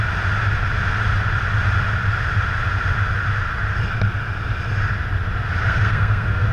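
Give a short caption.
Wind buffeting the camera's microphone in paraglider flight.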